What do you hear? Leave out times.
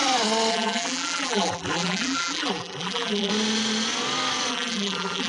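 Corded electric drill running as it bores into old wood.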